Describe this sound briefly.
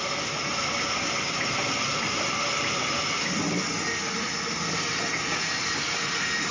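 Large belt-driven vertical band saw running and ripping a long timber slab lengthwise. A loud, steady hiss of the blade through the wood, with a thin high whine.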